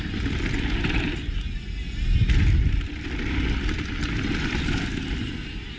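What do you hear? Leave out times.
Mountain bike tyres rolling fast over hardpacked dirt and wind rushing over a GoPro HERO7 Black's built-in microphone, a continuous rumbling rush.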